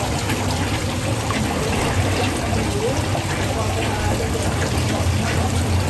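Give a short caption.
Water trickling steadily into a crayfish pond.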